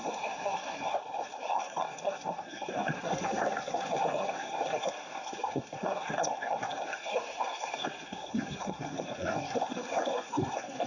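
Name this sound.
diver bubbles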